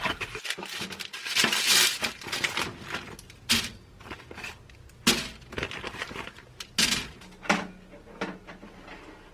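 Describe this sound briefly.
Kitchen handling sounds, with rustling of packaging and paper and scattered clicks and knocks.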